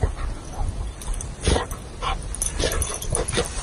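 A dog bounding through deep snow, heard faintly as irregular short huffs and crunches as it pushes through the powder.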